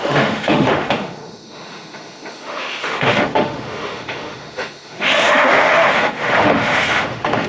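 A thin ribbed metal roofing sheet being handled: a few knocks and rattles as it flexes, then loud scraping and rubbing from about two-thirds of the way through as it is slid up over the edge of the metal roof.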